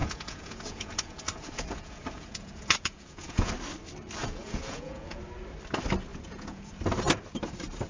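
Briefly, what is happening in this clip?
Scattered knocks, taps and clicks come at irregular intervals.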